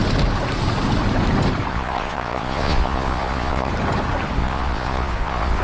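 Mercedes-Benz GLE SUV driving through a shallow rocky stream: water splashing and spraying from the tyres, with gravel and stones clattering and a low rumble underneath.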